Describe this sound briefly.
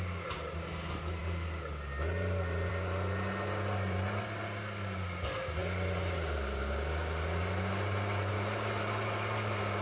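Crawler tractor's diesel engine running hard as the dozer blade pushes earth, stumps and roots.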